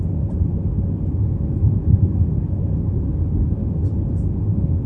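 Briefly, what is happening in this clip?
Steady low rumble of jet engines and airflow heard inside the cabin of an IndiGo Airbus A320-family airliner climbing after takeoff.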